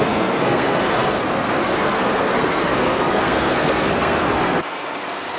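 Heavy tropical downpour: a loud, steady hiss of rain. It cuts off suddenly about four and a half seconds in, leaving a quieter hiss.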